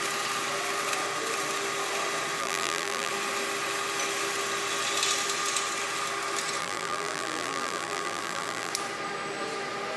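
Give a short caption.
Vertical milling machine running with a drill bit cutting into a metal tube, a steady whine over a hiss of cutting. The hole is being re-drilled where a tap broke off.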